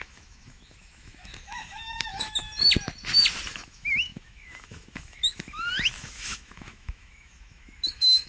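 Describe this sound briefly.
Shepherd's whistle commands to a working sheepdog: a series of short, shrill whistle notes, some held flat and some sliding up or down.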